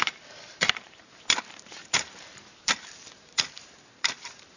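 A hoe chopping into garden soil to loosen it, in a steady rhythm of about eight strokes, one every two-thirds of a second.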